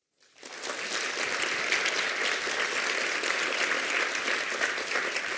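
Audience applauding, starting about half a second in and dying away near the end.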